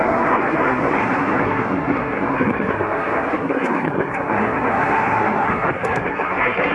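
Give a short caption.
Steady wind rush buffeting a bike-mounted action camera's microphone while riding, with road traffic noise beneath.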